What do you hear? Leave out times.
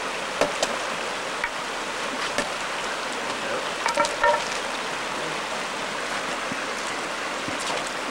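Stream flowing steadily, with a large fish being clubbed with a wooden stick.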